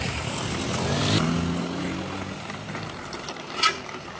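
Heavy diesel engine of a Shacman dump truck revving up over the first second and a half, holding, then easing off about three seconds in, as the stuck truck is worked back onto the road. A brief sharp sound near the end.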